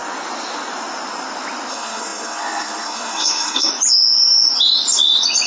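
A bird chirping in quick, repeated high notes that start about halfway through, over a steady background hiss.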